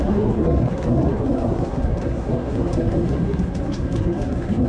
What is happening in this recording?
Sound effects > Natural elements and explosions
RAIN Thunder gutter flowing water drips
Moderate rain on a metal roof recorded from the outside with water drips into puddles and thunder roll recorded with a Zoom H6